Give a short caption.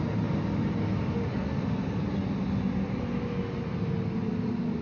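Cabin sound of a MAN Lion's Classic city bus under way: the MAN E2876 CNG engine and ZF Ecomat 6HP504C six-speed automatic gearbox running, with whining tones that glide up and down in pitch as the bus speeds up, shifts and eases off.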